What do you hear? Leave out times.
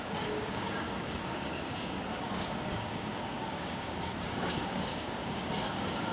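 Container flat wagons of a freight train rolling past at close range: a steady rumble of wheels on rail, with sharp wheel clicks now and then.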